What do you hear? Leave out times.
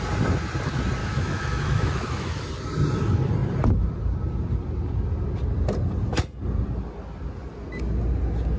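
Sheet-metal access door of a rooftop air-conditioning unit being handled and closed.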